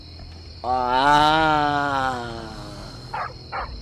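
A person's voice holding one long drawn-out note, starting about a second in and lasting about two and a half seconds, rising slightly and then slowly falling in pitch. Crickets trill steadily in the background.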